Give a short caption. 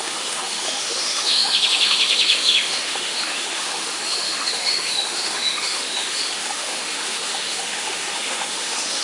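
Birdsong over a steady rush of flowing water.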